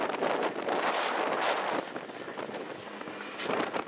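Wind buffeting the microphone over the rush of a moving boat, heavier for the first two seconds and easing after.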